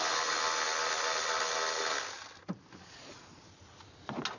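Milwaukee cordless electric ratchet running steadily for about two seconds as it backs out an 8 mm engine-cover bolt, then stopping suddenly; a few light clicks and knocks from handling the tool and bolt follow.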